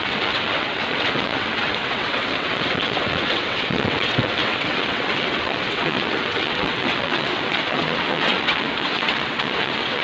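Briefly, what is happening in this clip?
Steady rain falling on foliage and the yard, with close drops tapping here and there.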